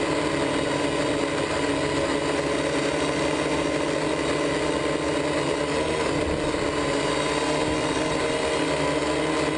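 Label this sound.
drone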